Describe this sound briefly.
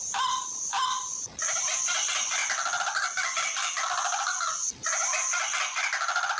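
White-breasted waterhen calling.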